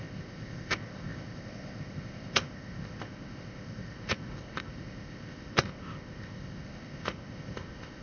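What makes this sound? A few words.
knocking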